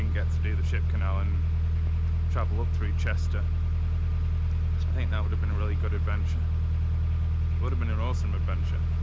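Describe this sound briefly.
Narrowboat engine running steadily while the boat cruises, a loud, deep, even drone.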